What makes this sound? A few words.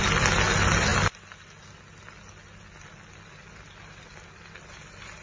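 frying food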